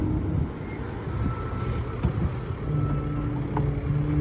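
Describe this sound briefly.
Freightliner M2 rear-loader garbage truck's diesel engine running, with scattered sharp knocks and clanks.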